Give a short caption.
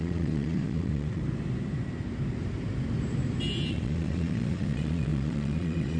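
Steady low rumble of slow, congested hill traffic, with motorcycle and car engines passing close.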